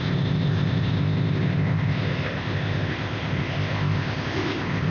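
Jet ski engine running at a steady high speed under way, with a loud rush of water spray and wind.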